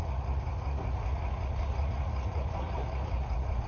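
Charter fishing boat's engine running steadily at trolling pace: a deep, evenly pulsing hum with no change in speed.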